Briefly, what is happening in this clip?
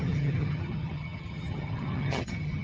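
A few sharp metallic clicks and small clinks from diesel injection pump parts being handled and set in place, over a steady low rumble.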